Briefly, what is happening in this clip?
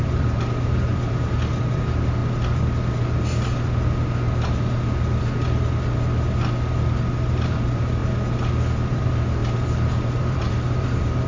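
8mm film projector running.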